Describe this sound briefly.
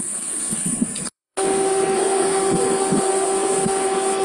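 Insects, cicadas by the steady high shrill, singing in the burnt olive grove.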